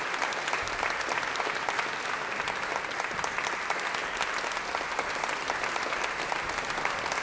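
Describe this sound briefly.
Audience applauding: dense, even clapping at a steady level.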